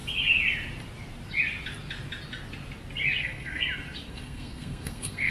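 Bird calling in the background: short chirped calls repeated about five times, roughly once a second, faint over steady outdoor background noise.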